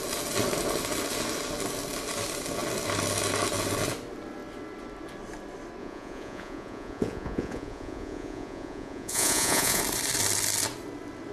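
Electric arc welding, the arc crackling as a bolt is welded onto a steel angle-iron bar: one weld of about four seconds, a pause, then a second weld of about a second and a half near the end.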